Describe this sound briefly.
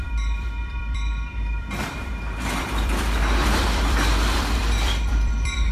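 Train rolling past, its steel wheels squealing against the rails in high, wavering tones over a deep rumble.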